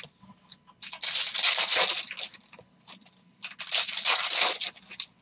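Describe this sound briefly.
Foil Topps trading-card pack wrappers being torn open and crinkled by hand, pack after pack.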